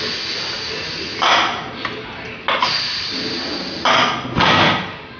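Steam hissing out of an aluminium pressure cooker's vent as its pressure is let off, fading away, followed by a series of sharp metal clinks and clanks from the cooker's weight and lid being handled, the loudest two near the end.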